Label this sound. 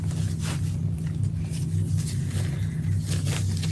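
rustling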